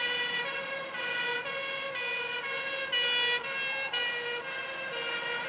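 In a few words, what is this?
siren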